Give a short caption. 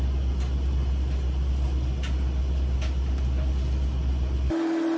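Gas stove burner running under a pot of simmering stew: a steady low rumble.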